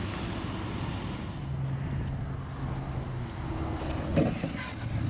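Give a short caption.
Redcat Shredder 1/6-scale brushless electric RC truck running over dirt and launching off a jump ramp.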